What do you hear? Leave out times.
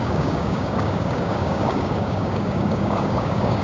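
Water rushing and splashing along the hull of a small aggregates carrier passing close, over a low steady rumble, with wind gusting on the microphone now and then.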